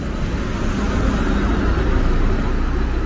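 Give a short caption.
A motor vehicle driving past.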